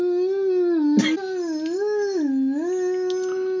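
A voice holding one long hummed note, mostly steady in pitch, sliding down and back up a little past the middle, with a brief click about a second in.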